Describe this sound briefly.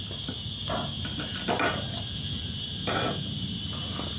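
Soft, scattered clicks and taps of plastic toy track pieces being shifted on a wooden ramp.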